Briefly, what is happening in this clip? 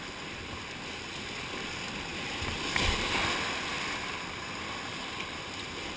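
Whitewater rapids rushing steadily around a kayak.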